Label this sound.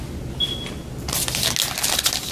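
card pack wrapper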